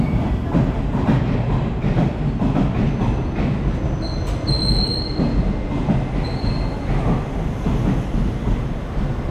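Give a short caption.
Passenger train coaches rolling past a platform as the train arrives, a steady rumble of wheels on the rails.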